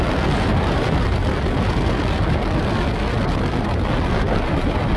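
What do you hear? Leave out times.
Onboard sound of a Yamaha R1 inline-four motorbike-engined kit car driven at speed on track: the engine running hard under a heavy rush of wind through the open cockpit.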